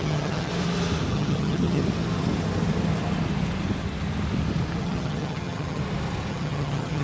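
A slow procession of classic cars driving past close by: a steady low engine hum with tyre and road noise, swelling a little as the nearest cars go by. The sound cuts off abruptly at the very end.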